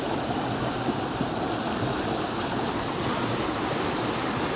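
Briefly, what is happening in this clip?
Water of a small creek rushing steadily.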